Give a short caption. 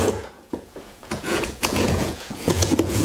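Cardboard shipping box being opened by hand: packing tape cut and pulled off and the cardboard flaps torn back, scraping and rustling in several bouts with brief pauses.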